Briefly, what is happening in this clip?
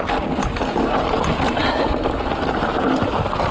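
Mountain bike riding fast down a bumpy dirt singletrack: tyres rumbling over the dirt with the bike rattling and clattering over bumps.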